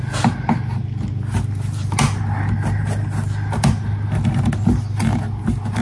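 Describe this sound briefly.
Plastic push-pin clips being prised out of a car's underbody tray with a hand tool: scattered clicks and snaps.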